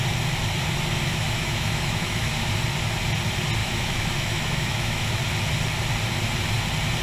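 Steady drone of a single-engine light aircraft's engine and propeller in flight, with wind rushing over the outside-mounted microphone, fading out near the end.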